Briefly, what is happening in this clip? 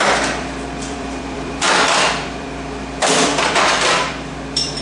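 Hammer driving a punch against a round slotted nut on the mini metal lathe to knock it loose instead of using a spanner wrench.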